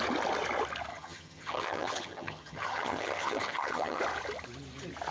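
Hands sloshing and scooping through shallow muddy water, in repeated swells of splashing every second or two.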